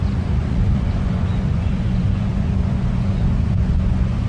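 Steady low rumble of motorbikes and a car passing on a road.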